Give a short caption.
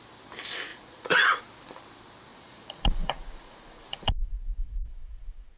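A person coughs.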